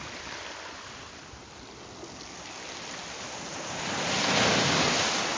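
Small waves breaking and washing up a pebbly beach, one surge swelling to its loudest about four and a half seconds in.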